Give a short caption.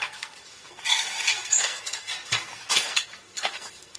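Metal parts of a small tent wood stove clanking and rattling as they are handled and fitted together: stove-pipe sections and a wire rack knocked against the steel stove body.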